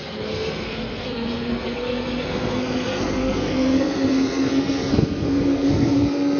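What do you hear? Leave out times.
JR 211 series electric train pulling away and accelerating, its motor and gear whine rising slowly in pitch over the running noise.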